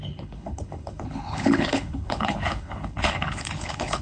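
Thin plastic water bottle crackling and clicking as it is gripped and squeezed while drinking from it, an irregular scatter of small clicks that grows louder about one and a half seconds in.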